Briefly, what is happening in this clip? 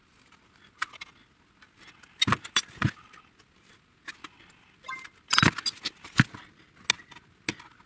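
Hand tin snips cutting thin sheet steel: a string of sharp metallic clicks and snips at irregular intervals as the blades close and the sheet shifts.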